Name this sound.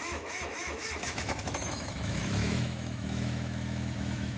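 diesel generator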